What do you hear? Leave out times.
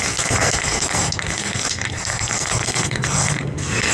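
Aerosol spray-paint can hissing as paint is sprayed onto plastic model parts, with many small crackles over the hiss.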